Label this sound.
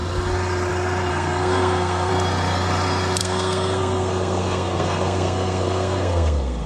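engine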